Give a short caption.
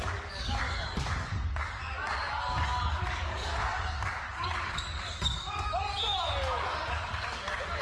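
Indoor volleyball play: the ball being struck and bouncing at irregular moments, with short high squeaks of sports shoes on the wooden court and players calling out, all echoing in a large sports hall.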